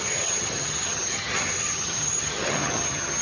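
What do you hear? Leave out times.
Align T-Rex 500 electric RC helicopter flying aerobatics: a high-pitched motor and rotor whine over a whirring rotor noise. The pitch dips and recovers several times as the head speed changes through the manoeuvres.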